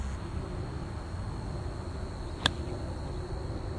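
A golf club strikes a ball out of a sand bunker: one sharp crack of club, ball and sand about two and a half seconds in. It is a less-than-full swing, heard over steady outdoor background noise.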